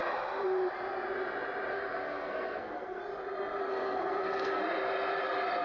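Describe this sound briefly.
Yucatán black howler monkeys howling in the canopy.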